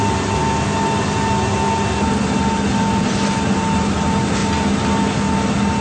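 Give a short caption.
Steady hum and high whine of running aircraft machinery heard from a C-17's open cargo hold.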